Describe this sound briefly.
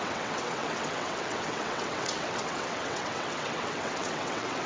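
Light rain falling steadily: an even hiss of drops, with the odd sharper drop tap standing out.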